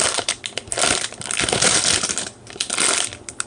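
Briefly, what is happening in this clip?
Thin clear plastic bags around squishy foam toys crinkling as they are handled and turned over. The crackles come in irregular bursts with short pauses.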